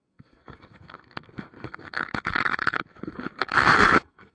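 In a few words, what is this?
handling noise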